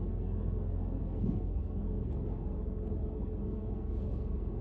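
Steady low hum of a 2011 Toyota Camry idling, heard from inside the cabin, with a brief faint handling sound about one and a half seconds in.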